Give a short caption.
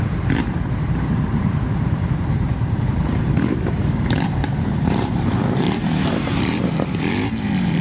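Motorcycle engines in a large group ride, including the rider's Honda Rebel 1100 parallel-twin, running in slow stop-and-go traffic.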